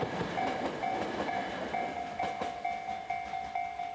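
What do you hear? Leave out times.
Commuter train running past with wheels clattering over the rail joints.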